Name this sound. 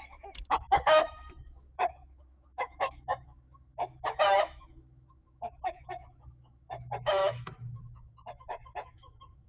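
chicken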